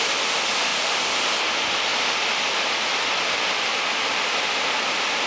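Tall waterfall pouring, a steady, even rush of falling water.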